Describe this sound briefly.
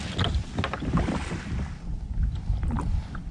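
Water lapping and slapping against a plastic fishing kayak's hull, with scattered light knocks against the hull over a low rumble.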